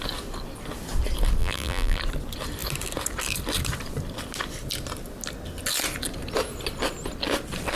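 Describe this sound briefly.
Close-up eating sounds: a person chewing and crunching food in a run of short, crisp bites and wet mouth clicks.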